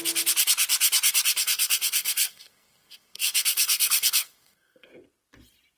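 Hand sanding: a small piece rubbed quickly back and forth on a sandpaper-covered block, about eight or nine scratchy strokes a second. It runs for about two and a half seconds, stops briefly, then goes on for about another second.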